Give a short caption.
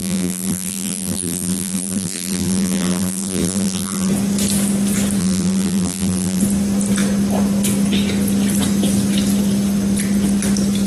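A person eating chicken biryani by hand: chewing and lip smacking, with scattered small clicks and squelches of fingers working the rice, over a steady low hum.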